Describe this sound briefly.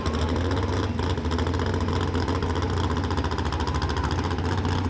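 Pro stock 4x4 pulling truck's engine running hard at high revs while dragging a weight-transfer sled.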